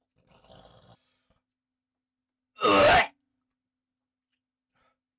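A man's single short, loud groan-like vocal outburst about three seconds in, a reaction to a mouthful of canned mackerel in korma sauce, after a few faint mouth noises about a second in.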